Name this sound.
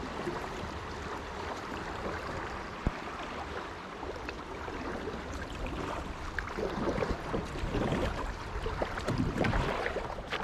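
river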